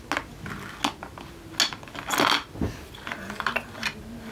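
Scattered light clicks and clacks of hard plastic toy parts being handled: clear plastic containers and the track pieces of a toy marble run being set down and adjusted.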